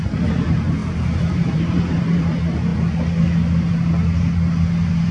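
An engine running steadily, a low unchanging hum with a hiss over it.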